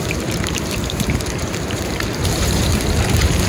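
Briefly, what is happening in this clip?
Pieces of nannygai fillet frying in oil in a small pan over a wood campfire: a steady sizzle with scattered crackling pops.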